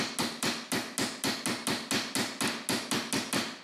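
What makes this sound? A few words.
hammer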